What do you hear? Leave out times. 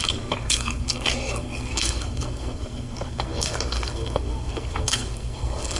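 Close-miked chewing of a crispy fried chicken sandwich: scattered short crunches and mouth clicks, over a faint steady low hum.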